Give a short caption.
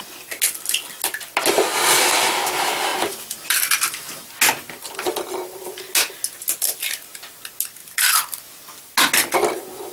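Raw eggs being cracked one after another into a plastic mixing bowl: many irregular sharp taps of shell, with crunching of the broken shells.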